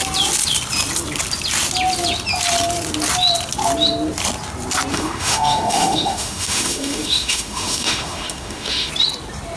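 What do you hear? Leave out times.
Small hand scraper scratching and chopping through dry, crumbly soil in irregular strokes, with a couple of sharper knocks. Birds call in the background throughout, in short repeated notes and higher chirps.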